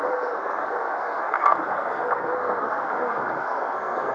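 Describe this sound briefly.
Shallow stream water rushing steadily over a stony riffle.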